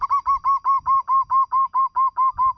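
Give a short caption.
Zebra dove (perkutut) cooing.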